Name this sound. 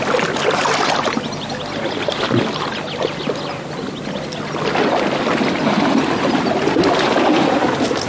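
water lapping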